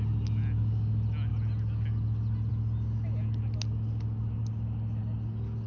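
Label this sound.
engine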